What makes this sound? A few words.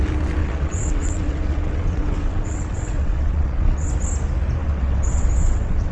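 ambience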